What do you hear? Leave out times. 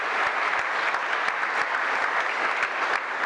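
A large crowd of people clapping, loud and sustained.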